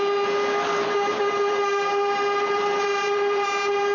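A vehicle horn held in one long, unbroken single-note blast, sounded by the protest convoy of tractors and trucks.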